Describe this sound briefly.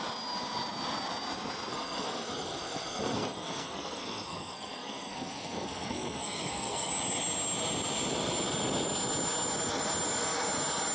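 Jet Munts Merlin 140 turbine of an RC Sukhoi Su-54 model jet running with a steady high-pitched whistle. The whistle sags a little.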